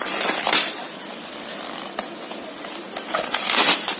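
Clear plastic shrink wrap crinkling and tearing as it is peeled off a paperback book, with a louder stretch of crackling near the end.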